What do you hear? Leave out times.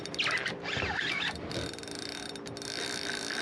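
Spinning fishing reel clicking and ratcheting as line is wound in against a hooked fish on a hard-bent rod.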